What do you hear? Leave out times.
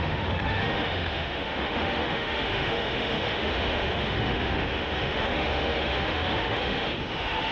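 Steady wind rushing over the camera microphone of a moving motorbike, mixed with engine and road noise, swelling a little in level now and then.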